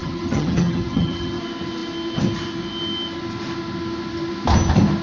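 Interior of a Vario LF2 plus tram standing at a stop: the steady hum of its onboard equipment, a single high warning beep held for about two seconds, typical of the door-closing signal, and a heavy thump near the end as the doors shut.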